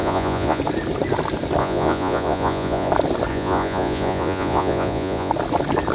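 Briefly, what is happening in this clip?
Egg and potato curry boiling hard in a large iron kadai.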